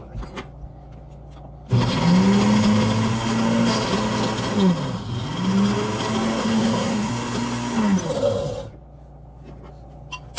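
Countertop blender running for about seven seconds, blending frozen fruit for a smoothie bowl. It starts about one and a half seconds in, its motor pitch dips twice mid-run and picks back up, and it stops shortly before the end.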